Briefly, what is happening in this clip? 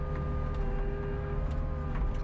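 Hitachi ZX48U mini excavator's diesel engine running steadily under working load, heard from the operator's seat, with several steady whining tones over its low rumble.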